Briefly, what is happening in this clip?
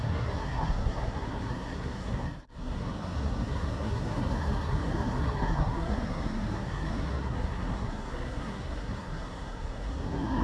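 Range Rover Sport driving along soft beach sand, heard from a camera mounted on the outside of the body: a steady rushing noise of the moving vehicle, wind and tyres.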